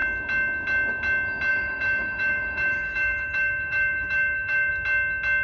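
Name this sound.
crossing bell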